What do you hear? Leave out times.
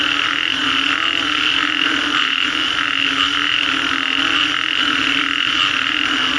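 Chorus of many frogs calling after a rainstorm.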